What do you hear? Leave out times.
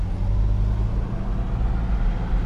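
Toyota SUV driving, heard from inside the cabin: a steady low engine drone with road noise.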